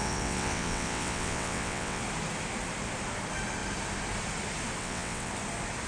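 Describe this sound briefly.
Street traffic noise with double-decker buses running.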